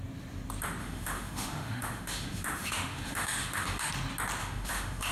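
Table tennis rally: the celluloid ball clicking off paddles and bouncing on the table, several sharp ticks a second, starting about half a second in with the serve.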